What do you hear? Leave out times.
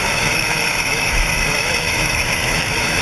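KTM 200 SX two-stroke dirt bike engine running hard at speed, heard through wind rumble on a helmet-mounted camera.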